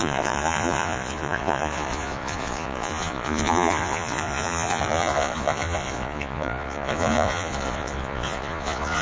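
River water running and lapping against shoreline rocks, a steady wash, with a few brief, faint murmurs of voices.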